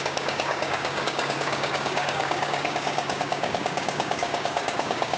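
Vintage farm tractor engines running at low speed as the tractors drive slowly past, a quick, even exhaust beat. The beat grows stronger about halfway through as a McCormick Farmall A passes close by.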